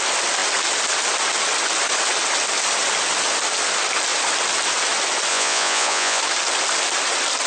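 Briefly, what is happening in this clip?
Steady recorded rain ambience: an even patter of rainfall with faint drop ticks scattered through it.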